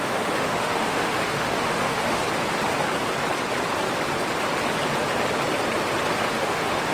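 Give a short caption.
Rushing water of a woodland stream and its waterfalls, a steady, dense hiss with no breaks.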